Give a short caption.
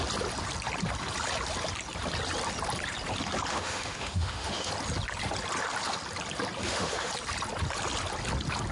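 Kayak moving across choppy canal water: water splashing and lapping against the hull, with wind buffeting the microphone. A few sharp knocks stand out.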